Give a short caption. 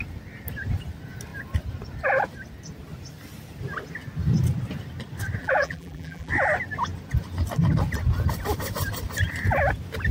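Young grey francolins giving soft clucks and short high chirps.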